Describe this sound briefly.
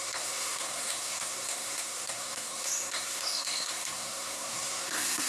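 Chicken and vegetables sizzling in a nonstick frying pan as they are stir-fried, with a steady frying hiss and many short clicks and scrapes of the spatula against the pan.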